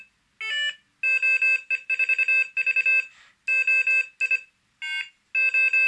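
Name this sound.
Morse code tone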